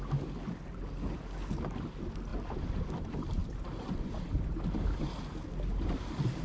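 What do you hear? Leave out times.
Wind buffeting the microphone in uneven gusts out on an open boat, a deep rumbling hiss that rises and falls.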